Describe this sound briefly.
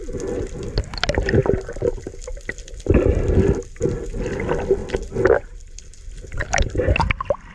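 Water heard underwater, muffled and dull, swelling and sloshing in uneven surges, with scattered short splashes and bubbling.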